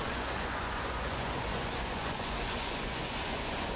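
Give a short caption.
Steady city street noise.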